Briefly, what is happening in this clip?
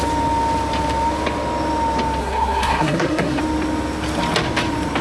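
Cat 308 mini excavator's diesel engine running under load, with a steady hydraulic whine that steps slightly up and down in pitch as the controls are worked. Scattered sharp knocks and cracks of the machine working through stumps and brush.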